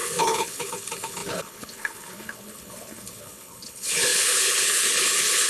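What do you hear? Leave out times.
Aluminium pressure cooker on a wood fire.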